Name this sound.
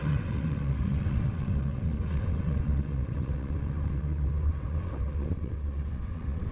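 jet engine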